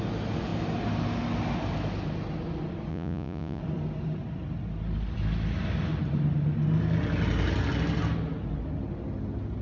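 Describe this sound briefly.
A motor vehicle engine running steadily.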